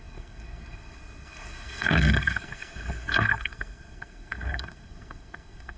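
Water splashing against a GoPro sitting at the water's surface as a kiteboard passes close and its wake washes over. There is one big splash about two seconds in, smaller ones a little over a second and about two and a half seconds later, and light ticks and drips between them.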